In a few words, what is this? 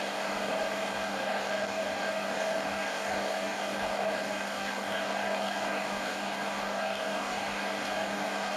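lathe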